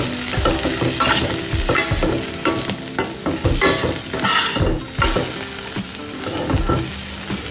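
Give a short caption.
A spatula stirring and scraping grated coconut, tomato, garlic and whole spices frying in a little oil in a nonstick pan, with a light sizzle and irregular clicks and knocks of the spatula against the pan. The masala is being sautéed before it is ground to a paste.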